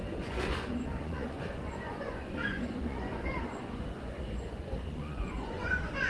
An area of residential blocks and shacks in Makokoba; supper time, having a smoke on a little balcony; listening into the hum of sounds and voices…; my phone rings (I’m part of this life); end of transmission.
archived at: